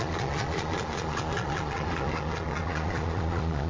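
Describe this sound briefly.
An MLW MX636 diesel-electric freight locomotive with an ALCO V16 engine runs past under power.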